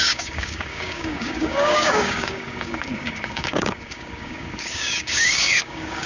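Cordless drill driving screws into a wooden frame in short bursts, the motor's pitch sliding up and down as each screw goes in. A sharp knock about three and a half seconds in is the loudest sound.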